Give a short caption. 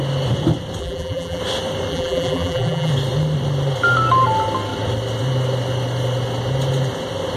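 Passenger train in motion, with a steady running noise heard from on board and a low hum that steps back and forth between two pitches, with a few scattered knocks.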